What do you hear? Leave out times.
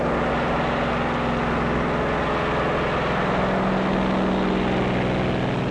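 Propeller aircraft engines running on a carrier flight deck for takeoff.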